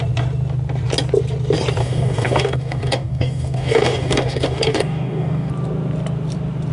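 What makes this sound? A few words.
tool handling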